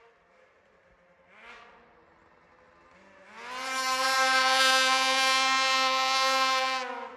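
Ski-Doo 600RS race snowmobile's two-stroke engine at full throttle through its race-can exhaust as the sled accelerates across the snow. Faint at first with a short rev about one and a half seconds in, then a loud, steady, high-pitched wail for about three and a half seconds that drops away quickly near the end.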